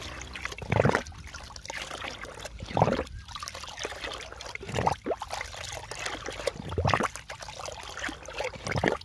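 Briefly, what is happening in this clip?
Soap water mixed with MSG being stirred in a container.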